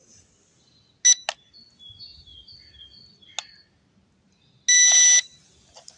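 Beeps from a drone's remote controller as its buttons are pressed: a short beep about a second in, then a longer beep of about half a second near five seconds, the loudest sound. Faint clicks come between the beeps, and light handling noise follows near the end.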